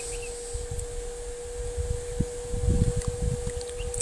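Wind buffeting the microphone in an uneven low rumble, over a faint steady hum.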